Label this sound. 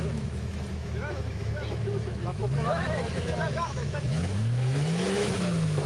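car engine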